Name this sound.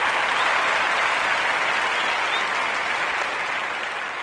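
applause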